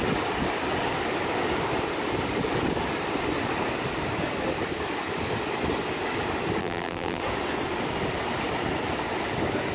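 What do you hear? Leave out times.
Steady outdoor rush of wind, with irregular low rumbling gusts buffeting the microphone.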